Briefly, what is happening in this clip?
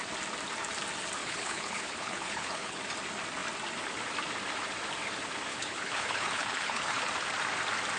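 Battered whole chickens deep-frying in a large cauldron of hot oil: a steady bubbling sizzle.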